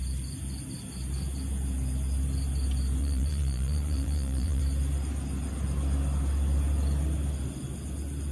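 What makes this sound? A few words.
rumble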